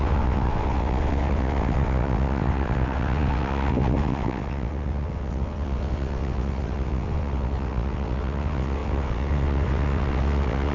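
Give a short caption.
Steady roar of city road traffic mixed with the low rumble of an Airbus A350-1000 airliner flying over at low altitude on approach to Heathrow.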